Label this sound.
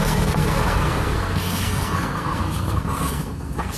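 garage door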